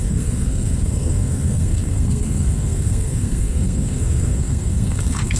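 Outdoor lakeside ambience: insects chirping in a steady, high, pulsing trill over a low wind rumble on the microphone, with a few faint clicks near the end.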